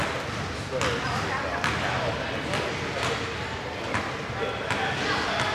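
A basketball bouncing on a hardwood gym floor, about seven bounces spaced a little under a second apart, over background chatter.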